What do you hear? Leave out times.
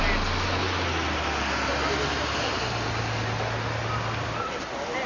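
Street ambience.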